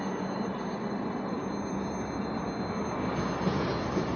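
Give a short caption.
Hitachi Rock (ETR 521) double-deck electric train pulling out of the station past the platform, its running noise growing louder as it gathers speed.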